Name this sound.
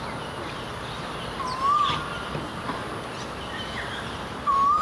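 koel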